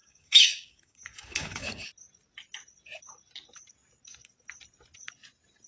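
Rose-ringed parakeets feeding: one sharp, loud call about half a second in, a brief flurry of wing flapping about a second later, then scattered small clicks of beaks pecking corn with faint chirps.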